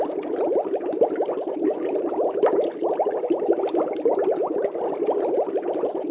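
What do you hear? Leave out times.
Aquarium air bubbles streaming up through water: a continuous, dense, steady bubbling.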